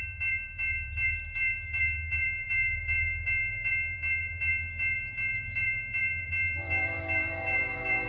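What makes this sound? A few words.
crossing bell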